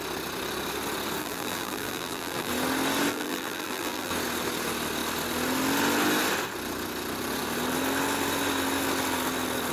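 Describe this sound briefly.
Small off-road engine running while riding, under a rush of wind noise.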